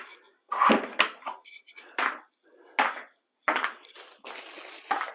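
Epoxy spike shoes clattering and scraping on bare concrete as they are stepped into and strapped on: a string of short, sharp knocks and scrapes, with a longer rasp about four and a half seconds in.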